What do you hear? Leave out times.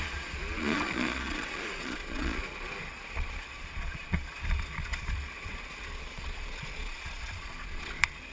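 Dirt bike engine revving up and down over and over as the bike is ridden hard along a rough trail.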